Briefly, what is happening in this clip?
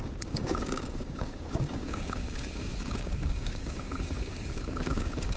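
Mountain bike rolling fast over leaf-covered dirt singletrack, with tyre and trail noise, clicks and rattles from the bike, and wind rushing over the handlebar-mounted microphone.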